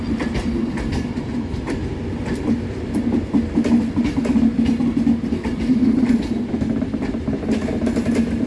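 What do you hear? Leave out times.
Class 390 Pendolino electric train running slowly into the station, a steady rumble with its wheels clicking over rail joints and points.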